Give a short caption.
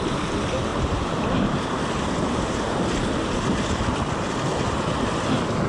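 River rapid: whitewater rushing steadily, heard close up from a kayak running through it.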